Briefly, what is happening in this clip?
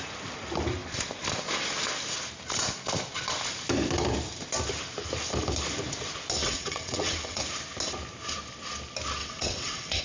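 Fried chicken wings being tossed and stirred with a wooden utensil in a thick, sticky fish-sauce caramel in a metal wok: the sauce sizzles while the wings and utensil knock and scrape against the pan in irregular strokes.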